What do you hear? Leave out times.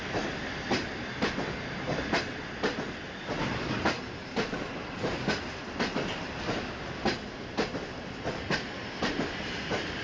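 Freight train of tank wagons passing close by.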